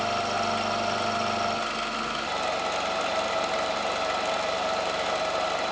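Milling machine running, its spindle and end mill cutting small metal nubs: a steady mechanical hum whose tone shifts about two seconds in.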